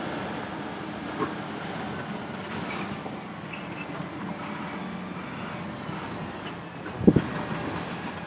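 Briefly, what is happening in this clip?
Diesel engine and hydraulics of a Hitachi ZX870 excavator running steadily under load as it digs and dumps soil. Several sharp clunks of earth and rock striking the bucket and the steel body of a dump truck.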